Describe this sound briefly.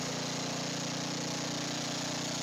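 Riding lawn mower's engine running steadily and loudly under way.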